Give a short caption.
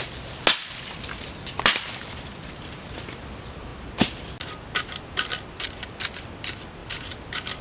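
Wooden sticks and branches snapping as they are broken.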